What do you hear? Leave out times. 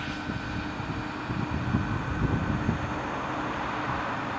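The bucket truck's 6.4-litre diesel engine running steadily to power the Altec aerial boom's hydraulics while the boom is raised and extended, with a steady high whine over the engine hum.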